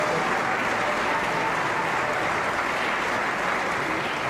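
Audience applauding steadily at the end of a band performance.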